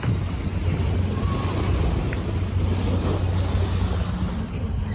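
Steady city street traffic: a constant low engine hum with an even wash of road noise.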